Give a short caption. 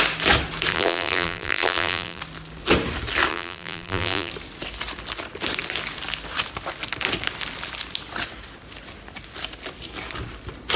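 Glossy slime mixed with foam beads being pressed and kneaded by hand, giving sticky clicking and popping crackles in dense clusters.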